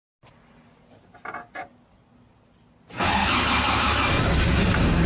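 Toyota 4A-GE twin-cam four-cylinder engine in an AE86 Corolla starting up about two and a half seconds in, then running steadily. Two faint short sounds come shortly before it.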